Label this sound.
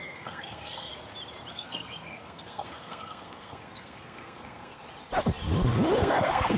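birds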